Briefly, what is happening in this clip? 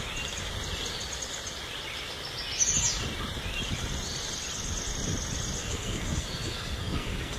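Tropical outdoor ambience: a steady high insect chorus.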